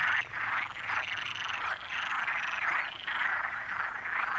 Portugal - Frogs at the lake of the Mistérios Negros Trailhead, Biscoitos
Frogs chatting in the lake at the start of the Mistérios Negros walk near Biscoitos.
Recorded on an H2n XY mics.